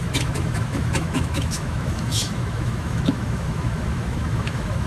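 Felting needle stabbing wool into a foam pad: soft, irregular scratchy pokes over a low steady hum.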